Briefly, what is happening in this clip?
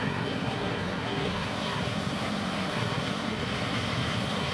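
Small single-cylinder petrol engine running steadily, driving a home-built bandsaw.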